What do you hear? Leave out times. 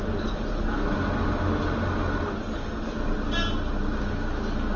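Mercedes-Benz Citaro Facelift city bus engine running steadily.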